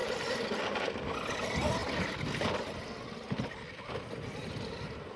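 Radio-controlled monster trucks racing on a dirt track: their motors whirring and tyres working the dirt, with a few sharp knocks as the trucks land jumps.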